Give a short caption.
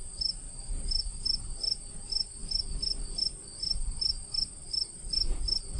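Insects chirping.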